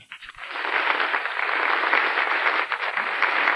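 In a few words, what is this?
applause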